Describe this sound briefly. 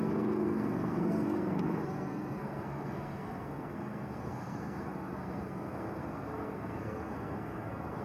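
Outdoor background noise of distant road traffic.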